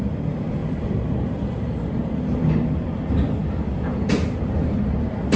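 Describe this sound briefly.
Glass atrium elevator car descending, its travel giving a steady low rumble.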